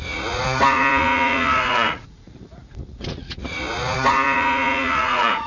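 Two long mooing calls from a large animal, a few seconds apart, each rising at the start, held, then falling away.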